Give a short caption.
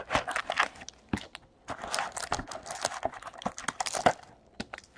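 Trading-card pack wrappers crinkling and tearing, with cards and cardboard boxes handled and knocked together.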